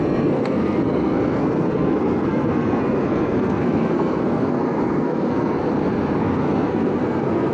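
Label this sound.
dam spillway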